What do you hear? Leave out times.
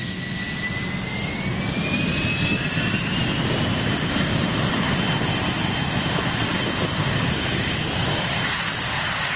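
Frontier Airlines Airbus A320-family jet's engines spooling up to takeoff thrust.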